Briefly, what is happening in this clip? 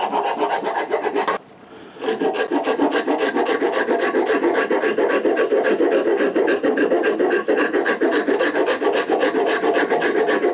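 Hand file rasping along a wooden axe handle in quick, continuous strokes, shaving wood off to shape the handle.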